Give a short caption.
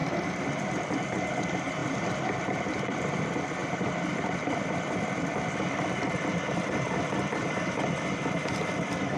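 Flywheel meat grinder grinding tomatoes: a steady mechanical running with small clicks from the turning auger, and wet squelching as tomato pulp is forced through the perforated plate.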